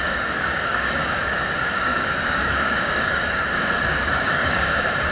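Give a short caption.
Yamaha WR125R single-cylinder motorcycle cruising steadily on the road. Its engine drone is mixed with a constant rush of wind and road noise at the bike-mounted camera, growing slightly louder over the stretch.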